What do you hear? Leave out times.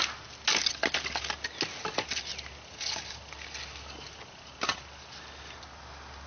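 Splitting a stick with a knife by striking it with a wooden baton: sharp wooden knocks.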